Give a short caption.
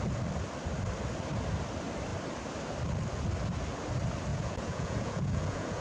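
Shallow river rapids rushing over stones in a steady roar of water.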